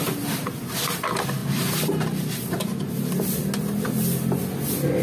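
Plastic gearbox cover of a stand mixer being set and pressed into place by hand over the drive gear: a few light plastic clicks and knocks, loudest about a second in, over a steady low background hum.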